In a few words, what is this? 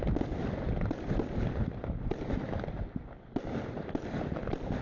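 fireworks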